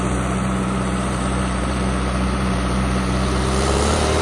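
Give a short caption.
A John Deere tractor's diesel engine runs at a steady speed while pulling a loaded trailer of bins.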